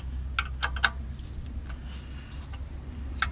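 Spanner clicking and tapping against the loosened oil sump drain plug under a Toyota Coaster: a few sharp metallic ticks about half a second in and two more near the end, over a low steady hum.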